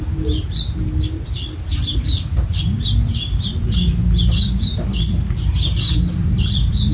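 Small birds chirping, many short high chirps coming several times a second throughout, over a low background rumble.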